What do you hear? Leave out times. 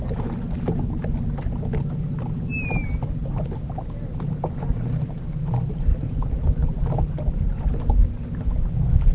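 Small boat's motor running steadily at trolling speed, a low hum with a constant tone, with scattered light knocks.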